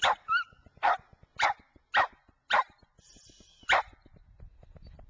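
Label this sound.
dog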